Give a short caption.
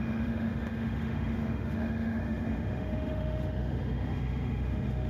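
A motor running steadily, an even hum with one strong unchanging tone.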